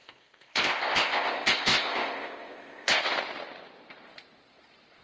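Five shotgun shots from several hunters firing at incoming mallards, coming in quick succession over about two and a half seconds, each trailing off in a short echo.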